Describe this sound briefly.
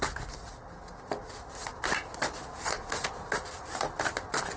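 A deck of cards being shuffled by hand: a run of quick, irregular card snaps and taps.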